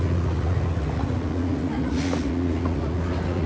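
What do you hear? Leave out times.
A motor vehicle engine running steadily with a constant low hum.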